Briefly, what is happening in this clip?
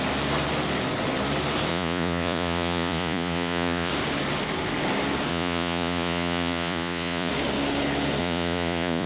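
Electric drill boring the hole through a wall for an air conditioner's pipe, its motor running continuously under load, with the pitch shifting slightly as it bites.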